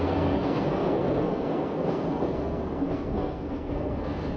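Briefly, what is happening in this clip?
Passenger train running at speed, heard from the open doorway of a carriage: a steady noise of wheels on rails and the rattling carriage, with a steady low hum underneath.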